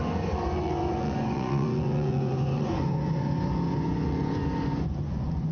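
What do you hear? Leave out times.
Drag-racing pickup trucks, a supercharged V8 Ford F-150 SVT Lightning and a V8 Nissan Titan, launching hard off the line. Their engines rev up through the gears, with the pitch rising and dropping back at two upshifts.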